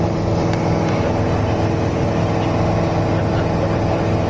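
Piston engine and propeller of a Mooney single-engine light aircraft in flight, heard from inside the cabin. It drones steadily at an even pitch and level.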